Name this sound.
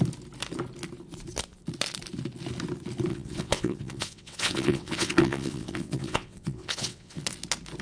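gym chalk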